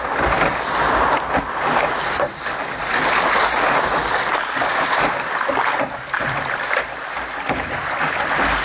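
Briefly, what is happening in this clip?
Water rushing and splashing along the hull of a Contender sailing dinghy moving under sail, with frequent irregular slaps of small waves.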